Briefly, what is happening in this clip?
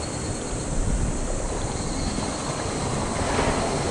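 Wind buffeting the microphone, with the steady wash of sea surf behind it.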